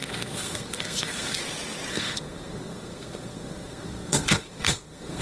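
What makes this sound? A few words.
chocolate mould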